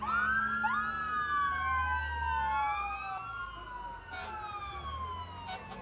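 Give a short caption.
Sirens of passing emergency vehicles, an ambulance and a fire truck, several at once and overlapping. They cycle between slow rising-and-falling wails and fast yelping warbles.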